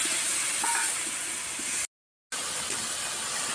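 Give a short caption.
Hot oil sizzling in a steel wok while chopped mahua fruit is stirred and scraped with a metal spatula. The sound comes in several stretches of steady sizzle with scraping strokes, each cut off suddenly by a moment of silence.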